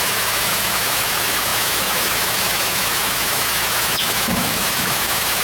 Pubu Road, Wulai Dist., New Taipei City - Sound of water and Birds
Sound of water, Birds call, Track construction
Zoom H2n MS+ XY